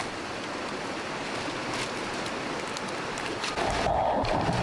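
Steady rushing of river water with scattered sharp snaps of twigs and rustling leaves underfoot. Nearly four seconds in, the rushing shifts to a louder, fuller sound.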